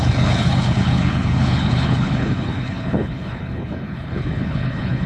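Diesel locomotives of a freight train running away down the line: a steady low rumble and hum with rushing rail noise over it, easing off a little about midway through.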